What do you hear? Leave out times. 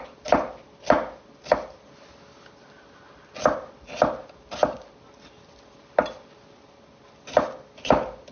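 Chef's knife dicing green tomatoes on a wooden cutting board: sharp knocks of the blade striking the board, in uneven runs of several cuts with short pauses between them.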